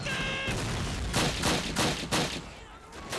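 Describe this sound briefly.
Battle gunfire: many rifle and machine-gun shots going off in quick, overlapping succession, with shouting voices in between.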